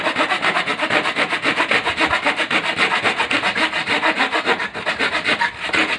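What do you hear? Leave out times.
A folding hand pruning saw cutting through a dry, weathered wooden branch: quick, steady back-and-forth rasping strokes of the teeth in the wood.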